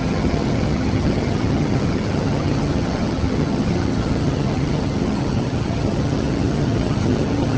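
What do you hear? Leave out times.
Mountain stream rushing over rocks and small cascades, a steady loud rush of water.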